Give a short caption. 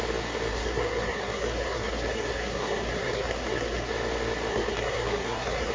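A steady mechanical hum with a constant low drone that does not change.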